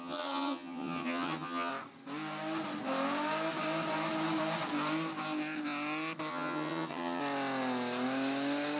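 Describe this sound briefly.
BMW E30 and E36 hill-climb race cars sliding through hairpins with tyres squealing. Their engines rev hard, the pitch falling and climbing again many times as the drivers lift off, change gear and get back on the throttle.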